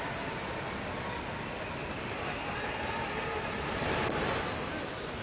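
Ballpark crowd murmuring steadily, with a thin high whistle-like tone near the start and again late on. Close to four and a half seconds in, a single sharp pop as the pitch hits the catcher's mitt for a called ball.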